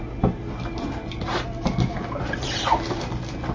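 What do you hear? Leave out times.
Clear plastic wrapping crinkling as a sealed card box is handled, with scattered rustles and a few sharp taps.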